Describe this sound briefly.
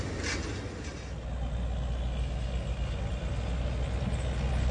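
Narrow-gauge Baguley diesel locomotives hauling a passenger train, engines running and wheels clicking over the rail joints.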